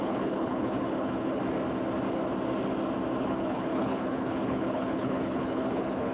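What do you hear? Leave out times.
A loud, steady drone of several held tones sounding together, unchanging throughout.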